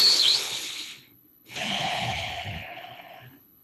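A man breathing deeply close to a microphone: two long breaths, the first at the start and the second beginning nearly two seconds in.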